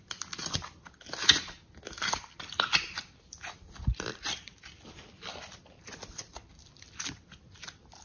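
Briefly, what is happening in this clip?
Slime being pulled, stretched and squeezed by hand, giving a run of sticky crackles and peeling, tearing sounds.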